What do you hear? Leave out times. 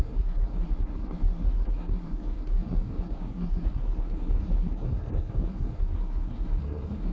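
Steady low rumble of a car driving at about 50 km/h, heard inside the cabin: road and tyre noise with the engine underneath, no sudden events.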